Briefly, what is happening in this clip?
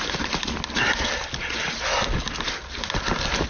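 Ibis Ripmo full-suspension mountain bike clattering over rocks: a rapid, uneven run of knocks from the tyres striking rock, with the chain and frame rattling.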